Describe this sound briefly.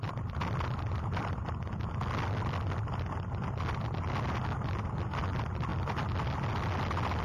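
Mountain bike running downhill on a gravel and dirt trail: the tyres crunch and the bike rattles, with scattered sharp knocks over bumps.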